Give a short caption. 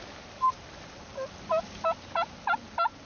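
Wild turkey yelping: a single short note.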